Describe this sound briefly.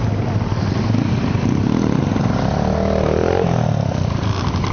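Two-stroke Honda Dio scooter engine running under way.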